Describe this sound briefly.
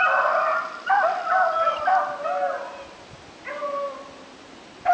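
Rabbit hounds baying in irregular, drawn-out pitched cries, the way hounds give voice while running a rabbit's scent.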